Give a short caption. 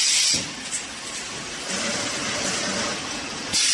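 Conveyor-belt vacuum packing machine running with a steady hum, broken by about five sharp hisses of air.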